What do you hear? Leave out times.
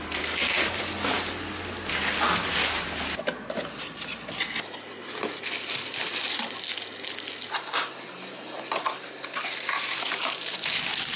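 Plastic bubble wrap crinkling and rustling as a parcel is unpacked, with cardboard flaps being handled and light knocks of a ceramic mug.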